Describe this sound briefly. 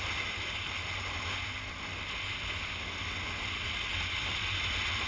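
Wind rushing over the microphone of a moving motorcycle, with its engine and tyre noise underneath.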